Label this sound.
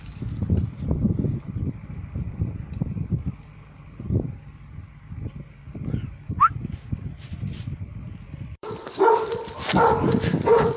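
dog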